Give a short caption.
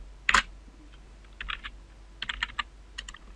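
Typing on a computer keyboard: irregular key clicks, singly and in quick clusters.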